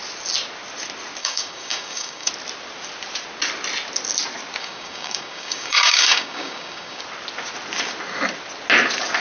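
Small plastic model-car parts handled in gloved fingers: scattered light clicks and scrapes as a brake caliper and wheel are fitted, with a louder short scrape about six seconds in and a sharp click near the end.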